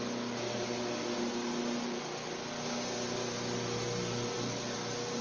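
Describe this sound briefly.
Single-disc rotary floor scrubber running steadily as its pad scrubs wet tile: a constant motor hum under an even hiss.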